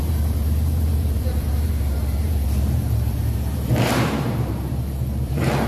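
Dodge Durango's V8 engine running at a steady idle, then revved twice, about three and a half seconds in and again near the end, the exhaust getting louder with each rev.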